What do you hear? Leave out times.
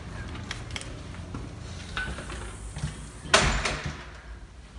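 Glass storm door and front door being opened and shut: several separate clunks and knocks of door and latch.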